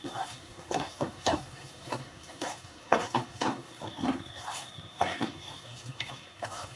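A spatula scraping and knocking against a non-stick kadai as a thick onion-tomato masala is stirred, in short, irregular strokes one or two a second.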